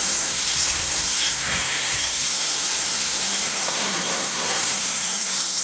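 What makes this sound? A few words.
pressure washer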